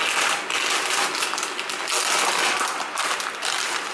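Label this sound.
plastic bag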